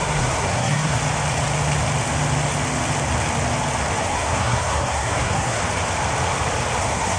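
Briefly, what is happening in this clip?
Steady ambient noise: a low rumble under an even hiss, with no distinct calls or other events.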